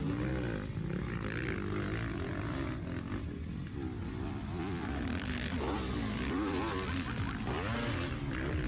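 Several motocross bike engines revving hard, overlapping, with the pitch rising and falling as the throttles open and close.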